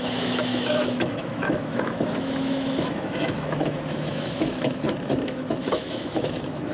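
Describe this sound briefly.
Metal parts and tools clinking several times in quick succession while a steering knuckle is handled and fitted back onto the axle. A steady low rumble follows for the rest of the time.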